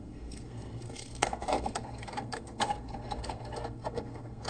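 Irregular plastic and metal clicks of a USB key being fumbled and pushed into a port on a slot machine's CPU panel, clustered in the middle with one more near the end, over a faint steady hum.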